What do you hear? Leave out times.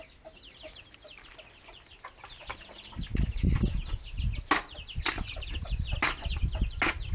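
Hand-tool blows on wood.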